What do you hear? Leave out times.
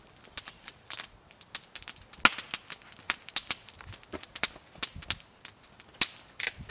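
Wood campfire crackling, with many sharp, irregular pops and snaps.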